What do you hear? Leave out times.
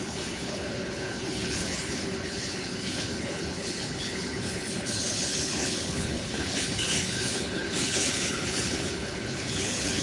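Union Pacific double-stack intermodal freight train rolling steadily past: a continuous rumble and clatter of steel wheels on rail.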